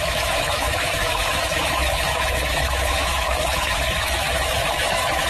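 Steady trickle of running water, an even hiss with a low rumble underneath.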